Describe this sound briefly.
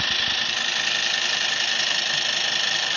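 Mini electric sewing machine stitching fabric, its small motor and needle running at a steady speed after being switched on with its on/off button rather than the foot pedal.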